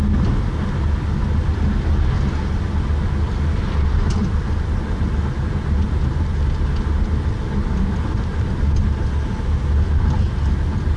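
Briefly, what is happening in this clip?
Steady low rumble of road and engine noise inside a moving car's cabin, mostly tyres on the road surface.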